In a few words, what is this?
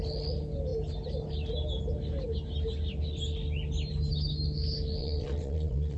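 birds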